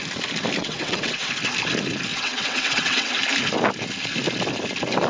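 Water gushing from the end of a rain-gutter downspout and splashing into a plastic bucket partly full of water.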